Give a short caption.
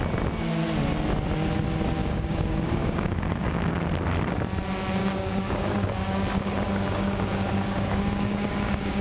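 DJI Phantom quadcopter's electric motors and propellers running loudly at a steady pitch.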